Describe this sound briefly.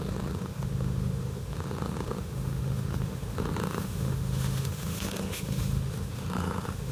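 Domestic cat purring softly and steadily in an even in-and-out pulse, a contented purr while it is being scratched on the head and chin.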